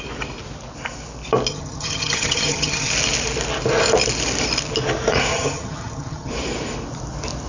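Coarse gritty cactus mix poured from a ceramic bowl into a glazed ceramic planter, the small grains trickling and clinking against the pot. A single sharp clink about one and a half seconds in.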